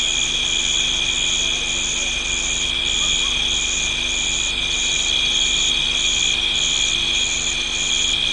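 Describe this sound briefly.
Night chorus of crickets and other insects: a steady high trill.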